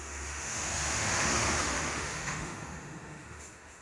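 Audience applauding: a burst of clapping that swells, peaks and dies away over about three seconds.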